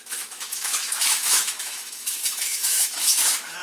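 Wrapping paper being torn and crumpled off a present, in quick irregular rips and rustles.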